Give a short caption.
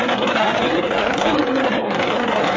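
B&M inverted roller coaster train being hauled up the lift hill by its chain.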